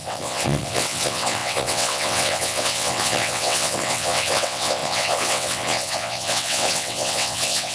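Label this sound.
pouring water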